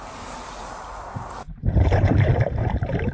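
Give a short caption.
Water sloshing and bubbling as a person in a leather racing suit goes into a swimming pool, heard muffled through an underwater camera.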